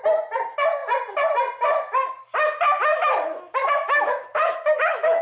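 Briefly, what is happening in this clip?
Two American Eskimo dogs howling together, set off by a recording of their own howling.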